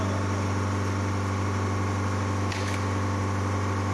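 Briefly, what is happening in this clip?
Steady machine hum with a strong low drone and several steady tones above it: the refrigeration unit of an ultra-low temperature LCD freezing separator running.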